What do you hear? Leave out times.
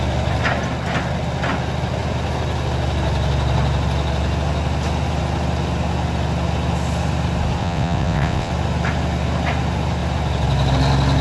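Old tracked excavator's diesel engine running steadily.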